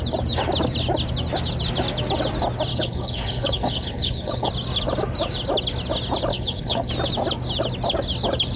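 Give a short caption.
Aseel chicks peeping nonstop in rapid, high, falling cheeps, with hens clucking low underneath.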